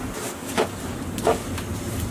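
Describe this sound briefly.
Wood fire under an iron flatbread griddle crackling, with scattered sharp pops and clicks at irregular intervals over a low background.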